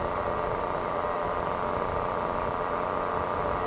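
Small two-stroke nitro glow engine of a Raptor RC helicopter idling steadily on the ground, loud and close to the microphone.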